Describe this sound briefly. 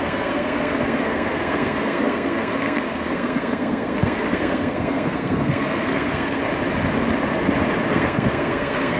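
A2B Metro electric bike riding along a road: a steady mix of motor and tyre noise.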